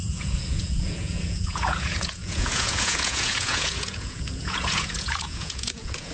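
Shallow creek water sloshing and trickling, with a longer burst of splashing about two and a half seconds in.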